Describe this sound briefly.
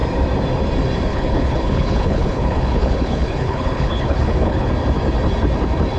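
Mostly empty freight cars of a long manifest train, tank cars and boxcars, rolling past close by: a steady, loud rumble and rattle of steel wheels on the rails, with faint ringing tones above it.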